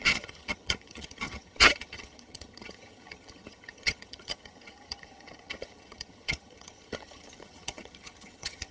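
Small screws and a 2 mm hex driver being worked into a Turnigy Fabrikator 3D printer's print platform: irregular light clicks and taps of metal and plastic, the loudest about one and a half seconds in.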